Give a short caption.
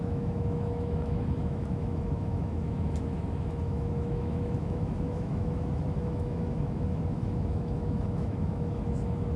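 Steady engine and airflow noise inside the passenger cabin of an Airbus A319 with CFM56 engines, a constant low rumble with a steady hum held at one pitch.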